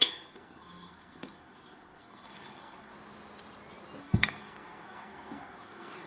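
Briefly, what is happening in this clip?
Kitchenware clinking: metal utensils tapping on dishes or pans in scattered, irregular light clinks with short ringing.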